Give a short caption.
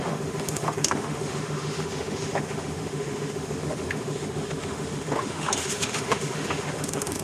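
Outboard motor running steadily at slow trolling speed, a constant low hum, with light splashes of water against the boat's hull.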